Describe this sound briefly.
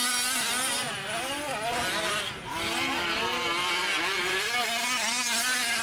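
Several 1/5-scale gas RC trucks' small two-stroke engines running together, their pitch constantly rising and falling as the throttles open and close through the corners and jumps.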